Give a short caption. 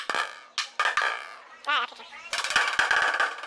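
Drumsticks beating a bucket in bucket-drum style: a few separate strikes.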